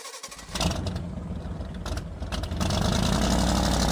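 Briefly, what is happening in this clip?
Car engine accelerating.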